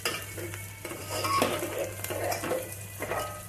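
Steel spoon stirring, scraping and clinking against a metal pot as chopped onion and ginger fry in hot mustard oil, with a steady sizzle underneath.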